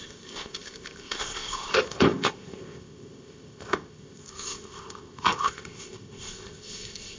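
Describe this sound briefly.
Hands working plastic toy cases and a clear plastic pouch of glitter slime.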